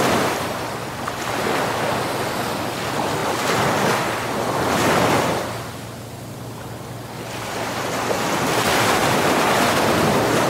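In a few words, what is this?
ambient noise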